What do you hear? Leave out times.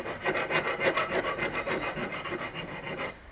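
Hand file rasping across a metal Studebaker headlight reflector bowl in rapid back-and-forth strokes, taking off a raised lip.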